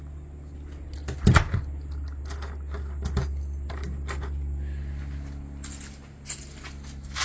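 A wooden closet door with a brass knob pushed shut, knocking into its frame about a second in, followed by scattered clicks and jingles of a bunch of keys.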